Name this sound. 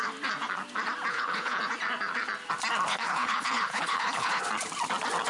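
duck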